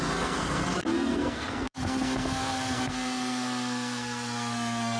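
Motorcycle engine running after a kick-start. After an abrupt cut about two seconds in, it holds a steady engine note whose pitch slowly falls, as the bike is ridden.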